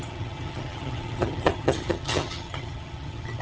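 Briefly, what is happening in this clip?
Metal tongs and a ladle clinking and clanking against stainless-steel pots, trays and bowls.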